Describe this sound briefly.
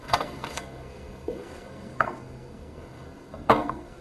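Small metal and glass ornaments clinking and tapping as they are picked up and set down on a glass tabletop: about half a dozen separate sharp knocks with a brief ring.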